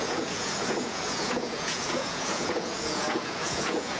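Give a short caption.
Wooden deity palanquin clattering on its carrying poles as bearers carry it, a steady dense rattle of many small knocks.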